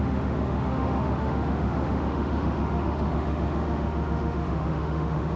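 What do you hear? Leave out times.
A narrowboat's inboard diesel engine running steadily at low revs, a low, even throb.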